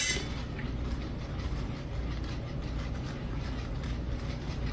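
A short, sharp noise at the start, then faint scratching and small clicks from cats at metal food bowls over a low steady hum.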